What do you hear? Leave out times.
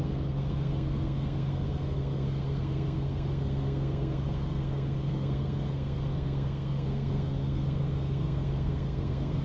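Helicopter in steady flight: the constant loud drone of its engine and rotors, with a strong, deep, unchanging hum.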